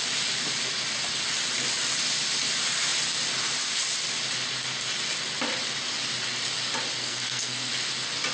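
Butter sizzling on a hot Blackstone flat-top griddle as a metal spatula spreads it around, a steady frying hiss with a few faint clicks of the spatula on the steel.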